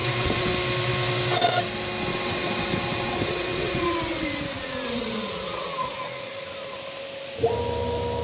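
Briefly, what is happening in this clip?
CNC router spindle milling a brass lock escutcheon plate: a steady whine over a strong hiss from the cutting and the spray nozzle aimed at the cutter.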